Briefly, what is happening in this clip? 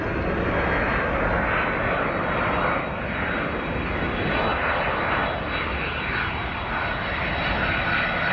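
Boeing 767 airliner's twin turbofan engines at approach power as it flies a landing approach close by: a steady jet rumble with a high fan whine, holding at much the same loudness throughout.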